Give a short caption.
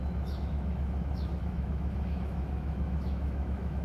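Diesel railcar train standing at the platform with its engine idling, a steady low rumble.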